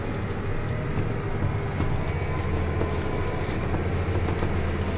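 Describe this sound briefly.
John Deere tractor engine running steadily under load, heard from inside the cab, while it pulls a moldboard plow through the ground.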